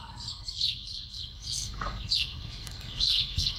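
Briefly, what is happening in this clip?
Small songbirds chirping and singing: a dense run of short, high notes with brief pauses, over a low rumble.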